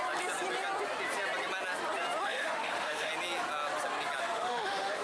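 Speech only: a man talking into reporters' microphones over the chatter of a crowd around him.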